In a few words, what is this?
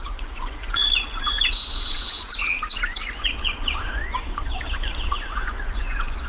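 bird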